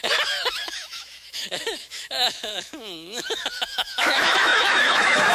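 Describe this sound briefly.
A person laughing in short, rhythmic bursts that rise and fall in pitch.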